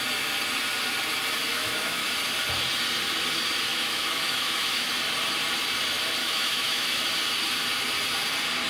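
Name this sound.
compressed air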